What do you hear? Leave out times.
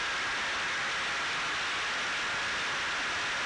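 Electric pusher motor and propeller of a Caipirinha 2 flying wing in cruise, heard from its onboard camera: a steady high whine under heavy wind rush.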